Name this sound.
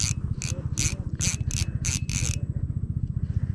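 fishing reel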